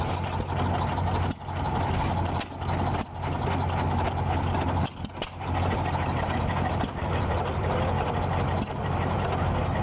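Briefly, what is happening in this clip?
Antique hit-and-miss stationary gas engines, among them a red Economy engine, running: sharp exhaust pops at uneven intervals as they fire and coast on their flywheels, over a steady hum of other engines.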